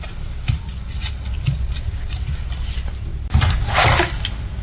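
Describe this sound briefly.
Nitrile-gloved hands pressing pastry dough against a steel ring, with soft rustles and faint ticks.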